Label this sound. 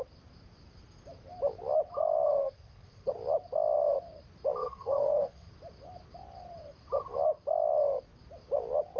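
dove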